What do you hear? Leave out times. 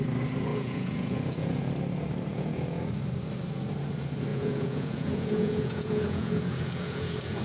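A motor vehicle engine running steadily, with a few faint clicks over it.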